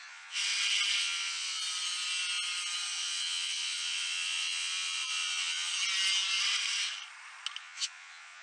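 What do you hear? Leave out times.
Benchtop drill press driving a 1½-inch (3.8 cm) hole saw through a wooden block: two stretches of steady, high-pitched cutting noise.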